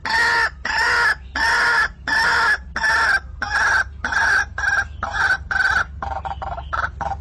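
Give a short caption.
White-breasted waterhen (ruak-ruak) calling loudly in a fast, even series of repeated harsh notes, played as a hunting lure call.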